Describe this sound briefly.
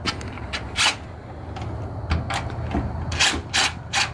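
A cordless impact driver spinning out the valve cover bolts on a Nissan 240SX engine, in about fifteen short runs, often two or three close together, over a steady low hum.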